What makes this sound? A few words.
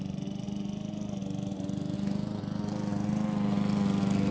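drone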